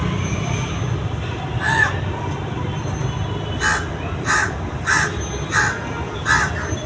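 A bird calling: one call about two seconds in, then a run of five calls evenly spaced about two-thirds of a second apart.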